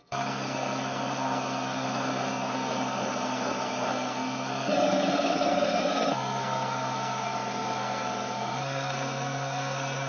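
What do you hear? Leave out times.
EMCO Unimat SL lathe running steadily on its small 90-watt motor and belt-and-pulley drive while facing a brass workpiece, a steady hum whose pitch steps up and down a few times.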